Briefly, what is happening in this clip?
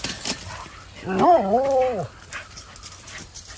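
Dogs whimpering and yipping in excitement at a wire-mesh fence, eager to be let into the play yard.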